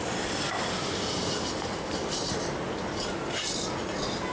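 Dry rice grains pouring and rustling from a steel bowl into a glass bowl, with a few light clinks of steel against glass.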